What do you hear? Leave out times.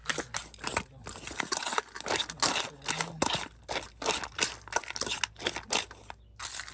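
A metal fork stirring dry kibble and ground beef in a stainless steel bowl.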